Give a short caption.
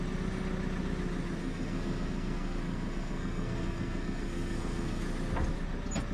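Diesel engine of a JCB 3CX backhoe loader running steadily, its pitch rising and falling as it works, with a few sharp knocks now and then.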